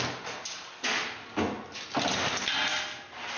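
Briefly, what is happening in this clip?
Metal equipment being moved on a hand truck across a concrete floor.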